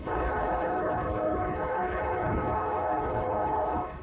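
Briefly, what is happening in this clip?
Train horn sounding a chord.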